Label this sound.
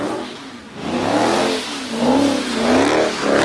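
car engine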